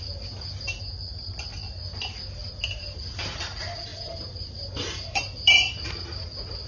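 A steady high-pitched insect trill runs throughout over a low hum. Scattered light clicks and knocks sound through it, the loudest two close together about five and a half seconds in.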